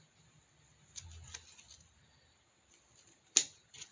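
Scissors cutting the tag string off a plush blanket: faint clicks and handling noise about a second in, then one sharp snip near the end.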